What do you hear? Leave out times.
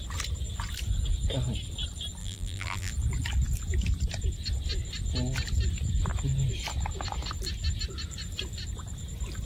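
Hands moving through shallow muddy water, with small splashes and sloshing and scattered light clicks and taps, over a steady low rumble.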